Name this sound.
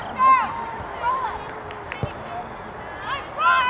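shouting crowd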